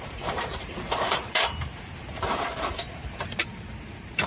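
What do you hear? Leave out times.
Scattered clicks and knocks of metal camp cooking gear being handled at a cassette gas stove, as a hot sandwich maker is set and adjusted on it.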